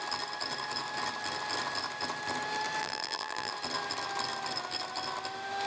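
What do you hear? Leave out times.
Electric hand mixer running on high, its twin beaters whipping cream in a glass bowl: a steady motor whine with a clatter of beaters against the glass.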